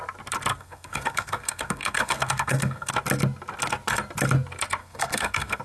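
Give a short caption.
Fast typing on a mechanical keyboard with Gateron Blue clicky switches.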